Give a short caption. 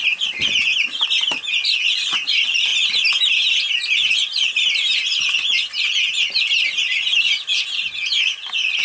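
A brooder full of Easter Egger chicks peeping without a break, many high chirps overlapping at once. Now and then there is a knock or rustle among them.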